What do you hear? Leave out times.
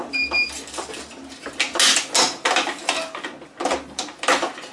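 Irregular clicks, taps and rattles of a tennis racquet being strung on a stringing machine: the string is pulled and woven through the frame while an awl, clamps and frame knock together.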